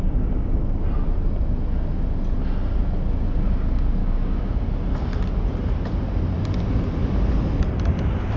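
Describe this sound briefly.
Steady wind rumble on the microphone with road and traffic noise while riding a bicycle along a city street.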